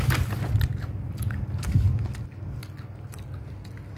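A plastic snack packet crinkling and crackling close to the microphone as it is handled and set down on the table, busiest in the first half and dying down after about two and a half seconds.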